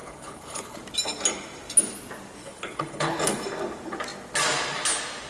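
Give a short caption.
Steel spacer collars and a cutter being handled and set onto a spindle moulder's shaft: a string of irregular metallic clinks and knocks.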